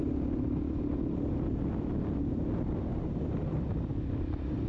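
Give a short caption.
Dirt bike engine running steadily at cruising speed, heard from on board the moving bike, with wind rumbling on the microphone.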